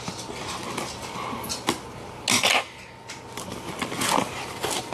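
A blade cutting the tape on a cardboard box: a few sharp clicks, then a short run of loud scraping and clicking about two and a half seconds in, and lighter handling of the cardboard after it.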